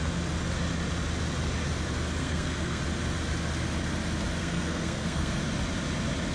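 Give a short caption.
Scania P340 truck's diesel engine idling steadily, a constant low hum with no change in speed.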